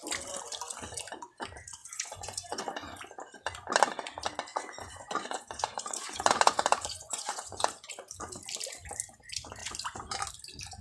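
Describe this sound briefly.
Clear plastic water-filter housing being turned and handled on its cap, with a run of plastic clicks and scraping and water dripping and splashing.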